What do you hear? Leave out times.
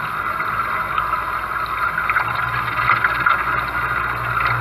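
Lake water lapping and sloshing at the waterline close to the microphone, a steady low hiss with scattered small splashes and knocks.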